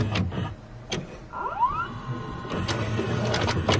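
Video cassette recorder mechanism starting to play a tape: a run of sharp clicks and a small motor whirring, with a short rising whine about halfway through.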